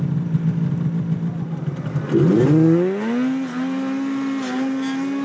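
Two-stroke snowmobile engine running at low revs, then throttled up about two seconds in: the pitch climbs and the engine holds steady at a higher speed.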